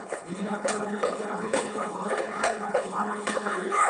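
Wooden rolling pin rolling puri dough on a steel plate, making a string of irregular clacks as it knocks against the metal.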